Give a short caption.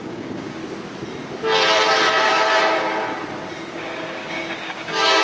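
Diesel locomotive air horn sounding the grade-crossing signal as a train approaches: two long blasts, a shorter one.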